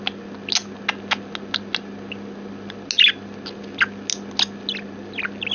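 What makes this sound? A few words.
budgie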